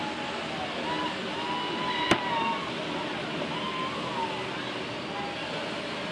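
Dense, steady drone of many outboard motors as a fleet of small fishing boats races at speed across the river, with engine tones rising and falling as boats pass. A single sharp bang cracks out about two seconds in.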